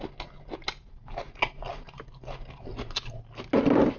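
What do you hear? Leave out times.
A person chewing food close to the microphone.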